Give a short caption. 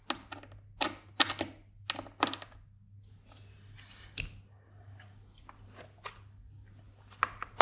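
Hex screwdriver and hands working on stacked acrylic panel layers of an IMSAI 8080 replica kit.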